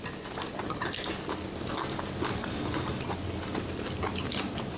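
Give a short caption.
Close-up eating sounds of Chapagetti black-bean noodles: chewing and several loud noodle slurps.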